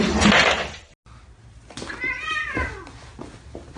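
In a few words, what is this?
trash bin lid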